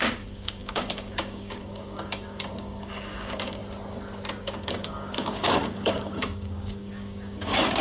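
Panasonic NV-J22 VHS video cassette recorder's tape mechanism clicking and whirring as it stops, unthreads the tape and ejects the cassette, over a steady low hum. Near the end the cassette slides out of the slot with a short scrape.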